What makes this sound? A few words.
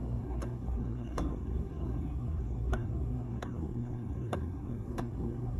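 pencil tapping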